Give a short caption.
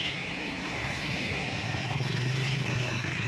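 Passing road traffic: a steady hum of engines and tyres.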